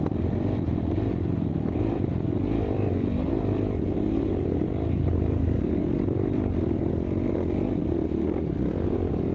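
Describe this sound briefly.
Racing ATV engine running hard, heard close from the quad itself, its pitch wavering up and down as the throttle is worked.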